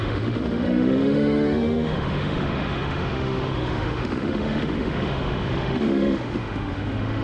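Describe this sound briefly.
KTM two-stroke dirt bike engine heard from the rider's position, revving up and down with throttle and gear changes, its pitch rising and falling repeatedly.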